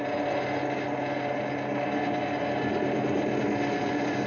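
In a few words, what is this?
lathe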